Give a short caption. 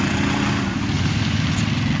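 Quad bike (ATV) engines running steadily at low revs as the quads ride slowly through mud.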